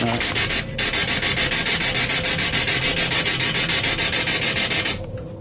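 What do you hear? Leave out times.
Spirit box, a radio sweeping rapidly through stations, putting out loud static chopped into rapid, even pulses.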